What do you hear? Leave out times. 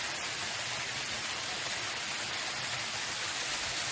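Rushing water of a river, a steady even hiss.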